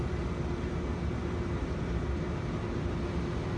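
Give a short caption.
Diesel locomotive running down the track. The engine is a steady low drone heard inside the cab.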